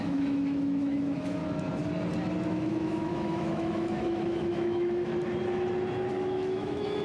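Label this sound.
train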